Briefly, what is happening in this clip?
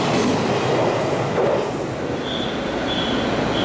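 Container freight train passing at speed, its wagons' wheels clattering over the rails in a dense, rapid rhythm.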